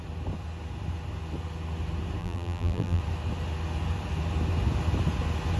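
Foley Belsaw circular sawmill running, its big circular blade feeding into a pine log; a steady low mechanical hum with a rough sawing noise over it, slowly getting louder.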